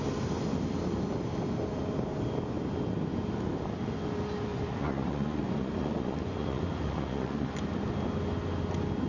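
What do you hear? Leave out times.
Large ferry's machinery running during berthing: a steady deep rumble with faint hums that come and go. Wind buffets the microphone.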